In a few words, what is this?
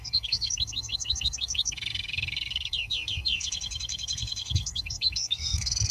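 goldfinch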